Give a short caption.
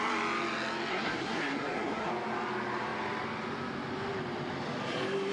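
Stock car engines running at racing speed on a dirt oval, several cars at once, their pitch rising and falling as they pass.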